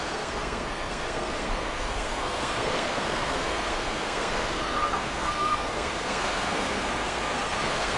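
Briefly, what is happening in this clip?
Ocean waves washing gently on a shore: a steady rushing surf that swells and eases slowly.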